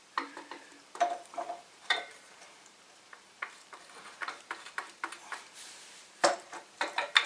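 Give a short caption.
Gearbox being worked by hand onto the bellhousing of a Ford flathead V8: irregular metallic clanks, knocks and scrapes, some with a short ring, as the input shaft is jiggled toward the clutch but is not yet in the splines.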